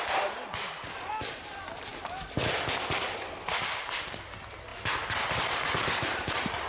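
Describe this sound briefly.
Small-arms fire from soldiers' rifles.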